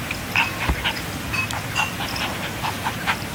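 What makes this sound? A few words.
puppy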